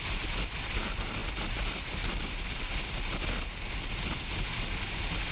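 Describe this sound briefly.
Motorcycle riding at steady speed: engine and wind noise blended into a constant rush with a deep rumble underneath.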